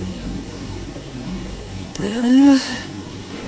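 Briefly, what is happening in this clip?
Steady low background hum with a gentle regular pulse.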